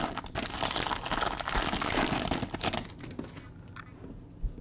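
A trading-card pack wrapper torn open and crinkled by hand, a dense crackling for about three seconds, then quieter handling of the cards.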